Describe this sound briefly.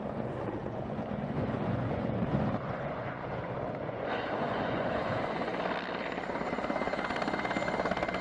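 Mil Mi-8 helicopter's twin Klimov turboshaft engines and rotors running as it flies low overhead, a steady turbine whine over heavy rotor noise.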